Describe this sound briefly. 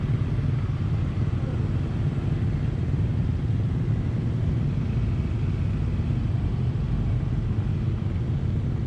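Motor scooter engine running steadily at low speed among other motorcycles.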